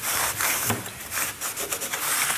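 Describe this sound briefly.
A lint-free cloth rubbing over the glossy finish of a wooden chest of drawers, drying it after a TSP degreasing wipe: faint, irregular wiping strokes.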